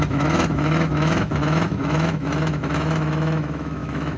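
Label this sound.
car engine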